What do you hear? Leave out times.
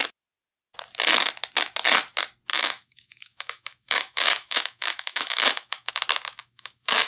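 Hook-and-loop (Velcro) strap being ripped off a wide Velcro strap: bursts of short crackling tears, several in quick succession, with silent pauses between the bursts.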